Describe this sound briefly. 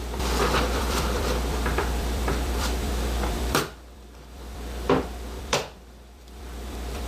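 Sharp plastic clicks and knocks from hands working the lens cartridge of an auto-darkening welding helmet in its frame, about five in all.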